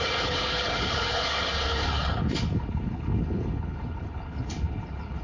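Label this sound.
truck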